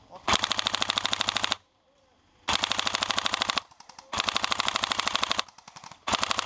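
Tokyo Marui HK416D airsoft electric rifle with an Osprey suppressor replica firing four full-auto bursts of about a second each, its gearbox cycling in a rapid, even clatter of shots.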